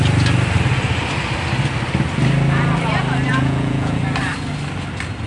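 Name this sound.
vehicle engine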